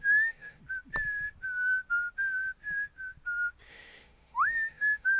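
A man whistling a tune in short notes, with a quick upward slide into a note about four seconds in and breaths between phrases. A light knock comes a little under a second in.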